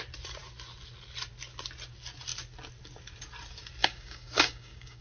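Paper wrapping and a clear plastic bag crinkling and rustling as they are handled and opened, in faint scattered crackles with two sharper crinkles about four seconds in.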